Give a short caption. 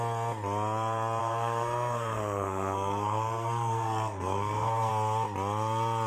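Stihl 070 chainsaw, a large two-stroke, running at high speed while ripping lengthwise through a log.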